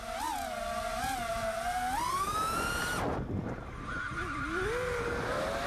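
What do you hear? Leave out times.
4-inch FPV quadcopter's brushless motors whining, the pitch sweeping sharply up and down with throttle punches and dives, cutting out briefly a few times.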